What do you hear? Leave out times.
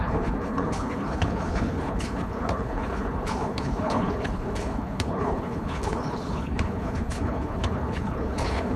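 A football being passed back and forth with two-touch play.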